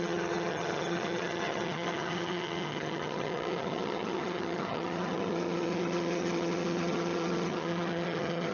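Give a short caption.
Robot vacuum cleaner running with a steady motor hum and whine.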